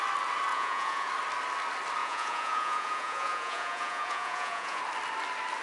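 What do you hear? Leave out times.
Audience applauding steadily for a long stretch.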